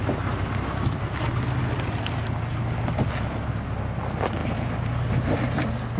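Jeep Cherokee engine running low and steady as the SUV crawls over a rocky trail, with scattered clicks and knocks of tyres rolling over stones.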